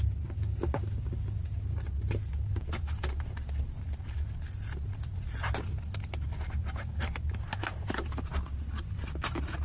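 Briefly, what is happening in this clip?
Hands handling a cardboard earbud box and its contents: scattered light clicks, taps and rustles as the box flap is opened and the plastic earbuds and charging case are lifted from the foam tray.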